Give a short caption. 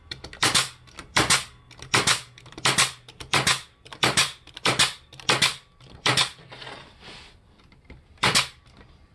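Pneumatic narrow-crown stapler firing staples into the wooden ends of beehive frames held in an assembly jig.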